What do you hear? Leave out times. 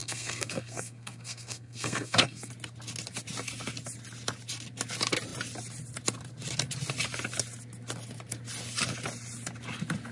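Paper pages of a hardbound sketchbook journal being turned and handled: rustling and crinkling, with a few sharp taps.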